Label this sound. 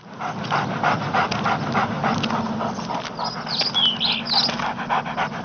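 dog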